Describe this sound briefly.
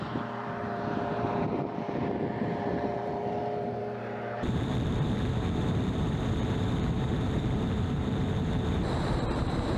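CFM Shadow microlight's engine and propeller running, the sound changing abruptly several times as the listening position changes.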